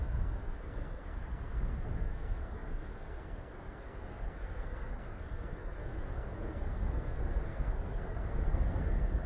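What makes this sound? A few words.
wind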